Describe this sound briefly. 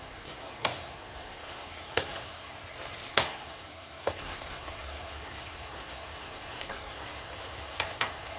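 Chicken and pumpkin sizzling in a frying pan.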